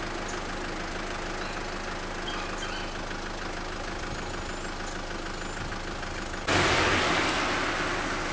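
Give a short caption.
A motor vehicle engine idling steadily with a low, even hum.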